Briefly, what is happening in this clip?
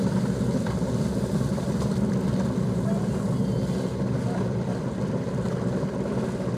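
Motorboat engine idling in gear, a steady low rumble as the ski boat creeps forward to take up slack in the tow rope before pulling a water skier up.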